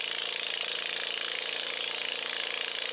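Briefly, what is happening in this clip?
John Deere garden tractor engine at full throttle under load, pulling a weighted stoneboat sled.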